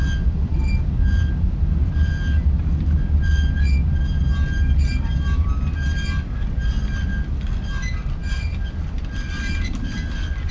Gleisdreieck, Kreuzberg, Berlin - wind wheels, city soundscape
park behind technical museum, Berlin. ensemble of squeaking wind wheels in the trees, sound of passing-by trains, distant city sounds
(Sony PCM D50, DIY Primo EM172 array)